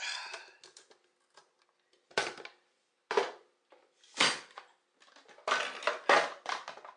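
Hand-press vegetable chopper dicing bell peppers and onions: the lid is pushed down through the grid blade into the plastic container, giving sharp crunching clunks. They come about a second apart, then several in quick succession near the end.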